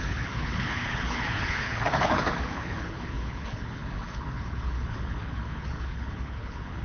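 City street ambience: a steady low rumble of passing traffic, with a brief louder rustling noise a little over one and a half seconds in.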